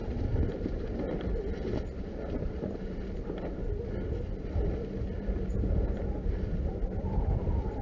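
Norco Fluid FS3 full-suspension mountain bike riding over a leaf-covered dirt trail: a steady low rumble of tyres and wind noise, with a few light rattles.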